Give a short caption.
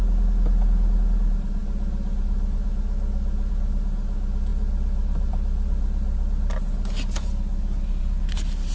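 Ford Scorpio Mk1's engine idling steadily with the car standing still, heard from inside the cabin.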